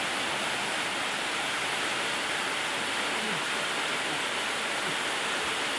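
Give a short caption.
A steady, even hiss with no pauses or changes in level.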